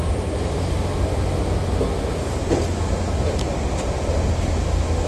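Steady low rumble of a moving vehicle, with a few brief squeaks and light ticks over it.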